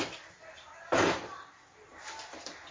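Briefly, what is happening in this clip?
Tools and objects being handled on a wooden workbench shelf.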